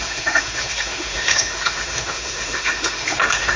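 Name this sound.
frying food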